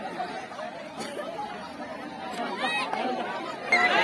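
Crowd of many people talking and calling out at once, growing louder near the end.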